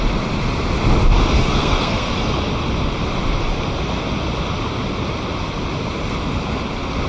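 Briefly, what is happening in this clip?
Whitewater river rapids rushing: a steady noise of moving water that swells louder a few times, with a few short low thumps.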